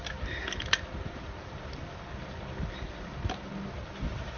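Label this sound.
plastic bottle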